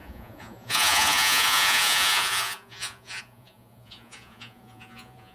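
Cordless driver spinning a socket on an exhaust mounting bolt in one loud burst of about two seconds, loosening the bolt of the stock muffler. After it comes a series of light metallic clicks and ticks.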